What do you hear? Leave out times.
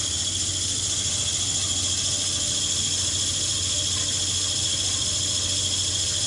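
Snack-pellet production line running: steady machinery noise with a continuous high-pitched whine over a low hum.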